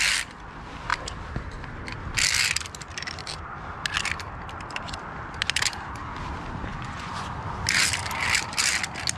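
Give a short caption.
Via ferrata climbing gear on a steel safety cable.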